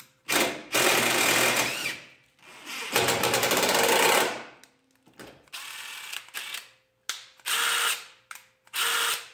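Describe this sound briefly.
Compact cordless impact driver hammering on a small bolt in bursts.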